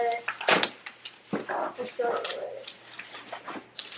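Plastic bubble wrap crinkling and rustling as it is pulled and handled, with scattered crackles.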